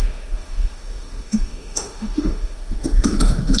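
Computer keyboard keys being typed: faint, irregular clicks that come more often near the end.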